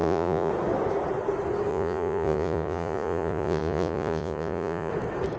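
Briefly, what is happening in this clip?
Boeing 767-300 jet engines on final approach, a steady rushing noise with a constant droning tone.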